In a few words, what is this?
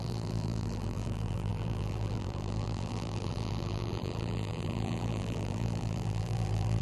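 riding lawn mower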